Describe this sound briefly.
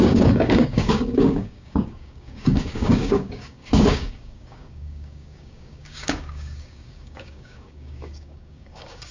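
Handling noise from unboxing an RC truck: its plastic bag crinkling and rustling while the truck and its transmitter are handled.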